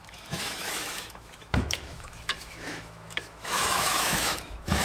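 A flat steel bar being slid and scraped over a differential housing while it is test-fitted, with a sharp knock about one and a half seconds in and a longer, louder scrape near the end.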